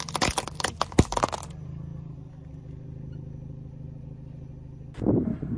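Car tyre rolling over a row of walnuts, the shells cracking one after another for about two seconds, followed by the car's engine running steadily. Near the end a louder crackling noise starts.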